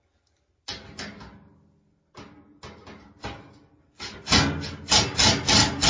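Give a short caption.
Hand tool tightening the bolts on a steel wheelbarrow's frame and pan: a few scattered knocks.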